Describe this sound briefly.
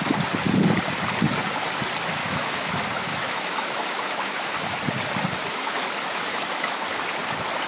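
Creek water running steadily with an even rush.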